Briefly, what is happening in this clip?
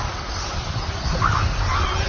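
Radio-controlled mini truggies racing on a dirt track, their motors and tyres coming and going as they pass, over an uneven low rumble.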